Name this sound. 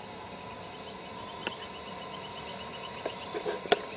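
outdoor ambience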